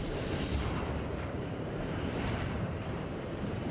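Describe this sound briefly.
A long intermodal freight train of stacked containers rolling past: a steady rumble of steel wheels on rail, with clicks here and there.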